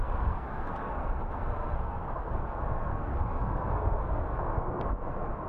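Boeing 747-8 freighter's four GEnx-2B67 turbofan engines at takeoff power during the climb-out: a loud, unsteady rumble with a deep low end. A faint steady whine comes in over the last second or two.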